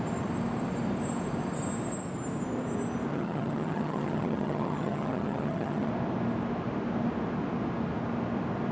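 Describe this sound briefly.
N700 series Shinkansen train rolling slowly along the platform as it comes to a stop, a steady rumble with a constant low hum.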